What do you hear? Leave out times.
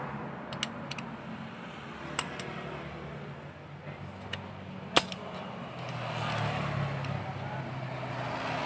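Scattered sharp clicks and taps as the metal parts of a scooter's CVT clutch, the shoe assembly and its studded plate, are handled and fitted together. Behind them runs a steady hum of passing road traffic that swells a few times.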